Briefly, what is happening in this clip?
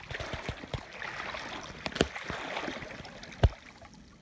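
Footsteps wading through a shallow gravel-bottomed creek: water swishing and splashing around the feet in two stretches, with several sharp knocks along the way.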